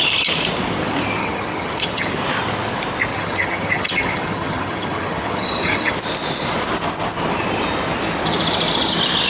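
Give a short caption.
Small birds chirping and trilling, with a sharp click in each cycle.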